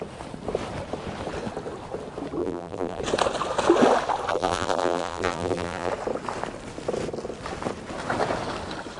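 Water sloshing and splashing against a canoe, with scattered light knocks and rattles. It is busiest and loudest about three and a half seconds in.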